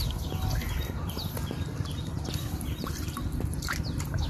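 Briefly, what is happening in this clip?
Shallow muddy water sloshing and dripping as hands and a wicker basket work in it while snails are gathered.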